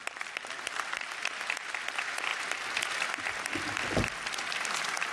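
Large outdoor audience applauding, a steady patter of many hands clapping. There is one low thump about three and a half seconds in.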